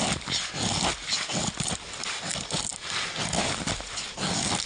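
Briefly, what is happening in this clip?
Handling noises of a fire being laid on snow: split birch logs knocked into place, dry twigs rustling and crackling, and snow crunching under knees and hands.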